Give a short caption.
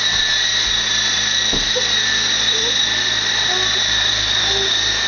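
Small electric coaxial RC helicopter hovering, its motors and twin rotors giving a loud, steady high whine. It is on a test flight after a crash and running properly again.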